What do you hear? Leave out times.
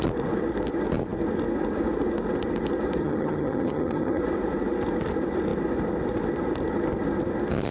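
Steady rush of wind and road noise on a camera mounted on a road bicycle riding at about 40 km/h.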